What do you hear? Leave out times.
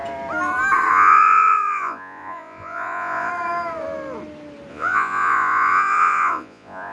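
Young cats play-fighting and yowling.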